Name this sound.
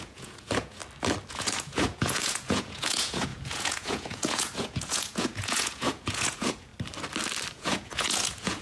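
slime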